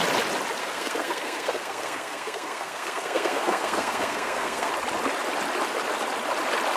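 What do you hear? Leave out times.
Steady rushing of a flowing river, a continuous even wash of water noise.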